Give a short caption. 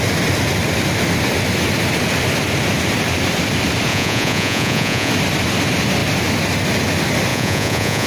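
Steady rushing of a swollen river in flood, muddy water pouring from open dam spillway gates and surging past rocks.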